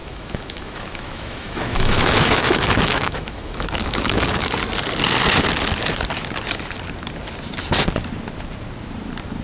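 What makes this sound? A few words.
plastic bag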